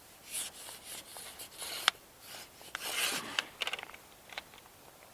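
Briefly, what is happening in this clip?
Close handling noise: jacket sleeves and hands rubbing and rustling on a fishing rod and line.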